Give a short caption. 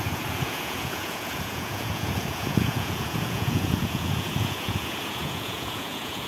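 Muddy floodwater rushing steadily down a storm-swollen drainage channel, a continuous even churning of turbulent water.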